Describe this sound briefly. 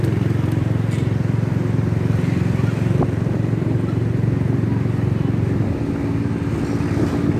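A motorcycle engine runs steadily while riding through city traffic, over a haze of wind and road noise.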